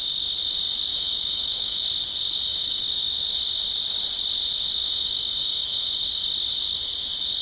Riserva Naturale dello Zingaro, San Vito Lo Capo TP, Italia [hatoriyumi] - Paesaggio estivo notturno
Paesaggio estivo notturno con cicale, grilli e insetti